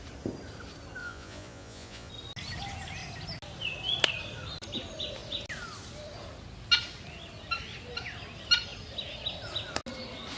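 Birds calling outdoors: many short chirps and sliding whistled notes over a low steady background, with the loudest calls coming twice in the second half, and a few sharp clicks.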